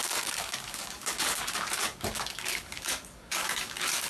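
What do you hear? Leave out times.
Plastic foil packs crinkling and cartons rustling as they are handled and taken out of a cardboard box: an irregular run of crackling and clicking.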